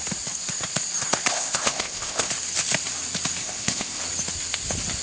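Welsh pony's hooves striking the sandy footing of a riding arena: a quick, uneven run of hoofbeats as the pony moves at speed, easing off near the end.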